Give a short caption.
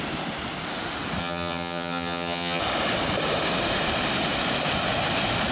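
Surf washing onto rocky shore below, with wind on the microphone.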